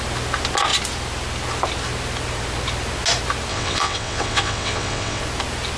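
A few light metallic clicks of a micro screwdriver and a tiny screw against the metal parts of an opened D.A.M. Quick spinning reel's gearbox while the swing-arm screw is fitted. The clearest is a quick double click about half a second in, with two more a few seconds later, over a steady low hum.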